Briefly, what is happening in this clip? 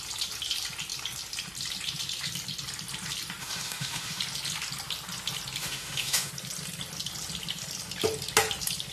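Eggs and scallions frying in hot oil in a wok: a steady sizzle with crackling pops and a few sharp clicks.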